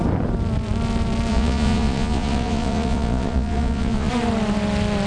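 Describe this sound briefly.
Multirotor drone's motors and propellers humming steadily in flight, over a rush of wind on the microphone. The pitch of the hum dips and shifts several times as the motors change speed.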